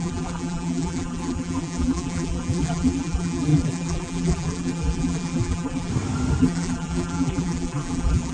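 Siemens LRV4 light rail car heard from inside the cabin while under way: steady rumble of the running gear on the rails with a steady low hum. A faint, brief whine comes in about six seconds in.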